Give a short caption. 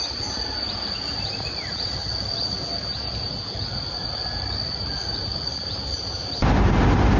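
Insects trilling outdoors in one steady, high, unbroken note.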